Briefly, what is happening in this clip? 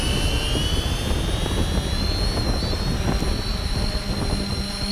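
Multicopter drone's electric motors and propellers spinning up and lifting off.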